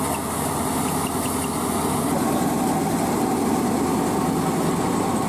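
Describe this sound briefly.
A tractor's diesel engine running steadily under load, driving a paddy thresher, with the thresher's drum and blower adding to the drone. The sound shifts abruptly several times.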